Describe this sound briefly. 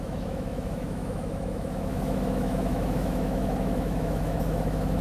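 A boat engine running steadily at a constant speed.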